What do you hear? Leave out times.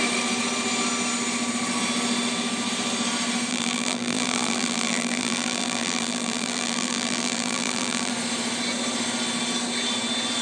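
Bandsaw running steadily, its blade cutting through a thick chestnut slab: a constant motor hum under the cutting noise.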